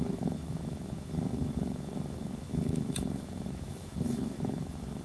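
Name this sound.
cat purr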